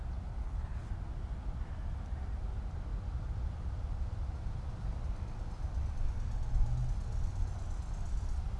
path of seasons, october meadow, piramida - october meadow